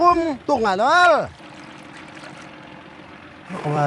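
A man's raised voice calling out with swooping pitch for about a second and a half, then a quieter stretch of faint steady background before speech returns near the end.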